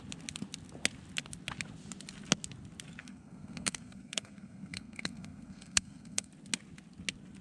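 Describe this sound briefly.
Wood campfire burning and crackling, with frequent sharp, irregular pops of varying loudness over a steady low rush.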